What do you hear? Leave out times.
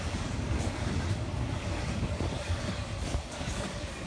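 Double-stack intermodal freight train passing close at speed: a steady loud rumble and rattle of steel wheels on the rails.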